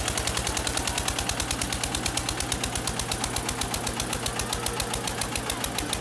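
Diesel tractor engines under heavy load in a tug-of-war, the nearer Eicher's exhaust beating in a loud, rapid, even chug.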